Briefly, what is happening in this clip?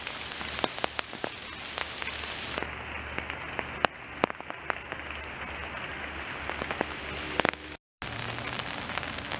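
Steady rain falling, a continuous hiss with many separate drops ticking close by.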